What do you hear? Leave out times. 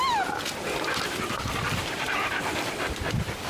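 Border Collie puppies and adult dogs playing.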